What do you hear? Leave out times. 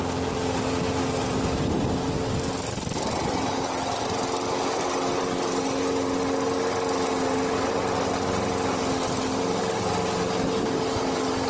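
Gas push mower's small engine running steadily at a constant speed under mowing load, getting gradually a little quieter as the mower moves away.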